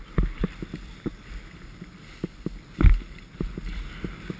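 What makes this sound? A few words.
skis on snow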